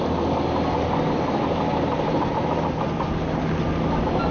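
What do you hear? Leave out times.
Shantui crawler bulldozer working, its diesel engine running steadily and its steel tracks clattering as it pushes dirt and rock with the blade.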